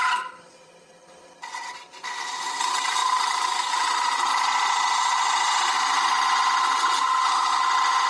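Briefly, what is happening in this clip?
Beading tool cutting beads into a maple platter spinning on a wood lathe, giving a loud, high-pitched squeal.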